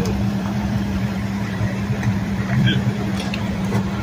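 Steady low engine hum of idling emergency vehicles, faint, with a few faint distant voices.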